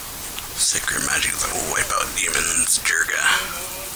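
Anime dialogue in Japanese: a character's voice speaking, starting about a second in and stopping just before the end.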